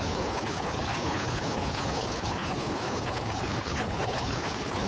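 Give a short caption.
Strong wind buffeting the microphone and rain, over the road noise of a vehicle driving through a severe thunderstorm: a loud, steady rush that never lets up.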